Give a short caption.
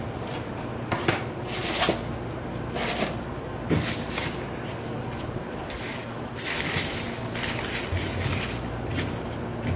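Plastic zip bags and bubble wrap rustling and crinkling as they are picked up and pushed aside, in short irregular bursts, over a steady low hum.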